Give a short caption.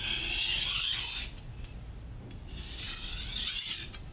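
Kitchen knife edge drawn in long strokes across a wet Naniwa Professional 600-grit whetstone.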